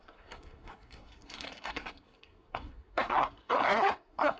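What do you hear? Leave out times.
A plastic straw being worked up and down through the lid of a drink cup.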